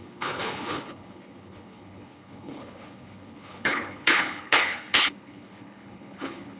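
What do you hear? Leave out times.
Trowel scraping and slapping tile adhesive, in short separate scrapes.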